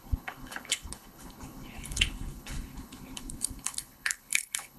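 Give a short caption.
Cooked crawfish being peeled by hand: the shell cracks and crackles in an irregular run of small, sharp clicks, with wet squishing of the meat.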